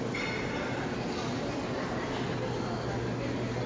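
Steady room noise of a busy buffet hall: a constant low hum with an indistinct background murmur.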